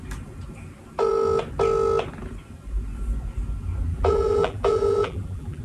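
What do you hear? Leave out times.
Telephone ringback tone playing through a phone's speaker while an outgoing call rings unanswered. Four double rings (two short rings.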